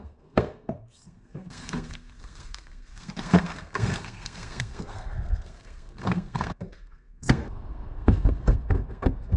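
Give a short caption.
A quick run of irregular knocks, thuds and handling noises, more than a dozen, over a steady rustling background.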